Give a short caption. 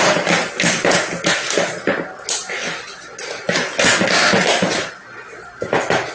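Hands kneading bread dough in a plastic basin.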